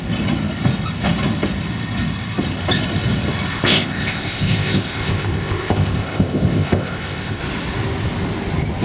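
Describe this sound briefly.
Freight wagon wheels rolling over jointed track.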